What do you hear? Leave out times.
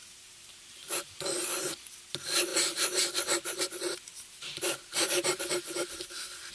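A steel dip-pen nib scratching across paper in continuous strokes.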